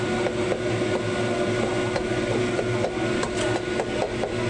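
Beaten eggs frying in a wok under a steady mechanical hum, with a few sharp scrapes and taps of a plastic slotted spatula in the second half.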